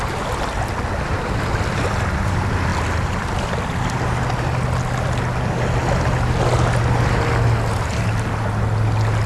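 Steady wind and water noise over open water, with a low, steady engine hum that grows stronger about three and a half seconds in. A single sharp click at the very start.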